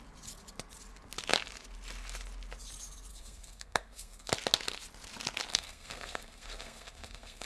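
Light blue reformed gym chalk being crushed and crumbled, giving irregular crisp crunches and crackles over a soft powdery hiss, with the sharpest cracks about a second in and again around four and a half seconds in.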